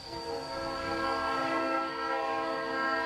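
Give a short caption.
Locomotive air horn sounding a multi-note chord in two long blasts.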